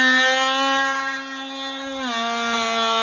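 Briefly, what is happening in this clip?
Cordless Milwaukee oscillating multi-tool cutting through the windscreen's polyurethane adhesive.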